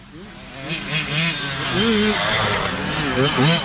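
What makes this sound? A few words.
dirt bike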